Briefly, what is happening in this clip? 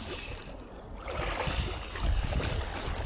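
Fishing reel being cranked with a ratchet-like clicking as a hooked catch is retrieved.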